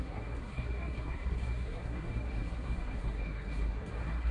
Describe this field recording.
walking In the hospital, Then out of the hospital, Binaural recordings, Zoom H4n+ Soundman OKM II